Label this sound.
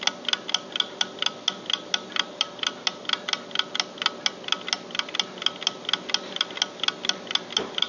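kitchen timer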